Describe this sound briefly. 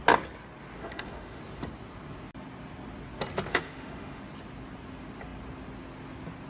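Hand-operated arbor press pressing needle bearings into place.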